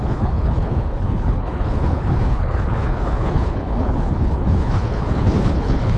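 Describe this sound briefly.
Steady driving noise of a car on the road: tyre rumble and rushing wind, even throughout.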